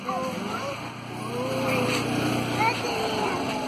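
Scooter engine running as the scooter rides up close, a steady low hum that grows louder about a second in and drops away near three seconds.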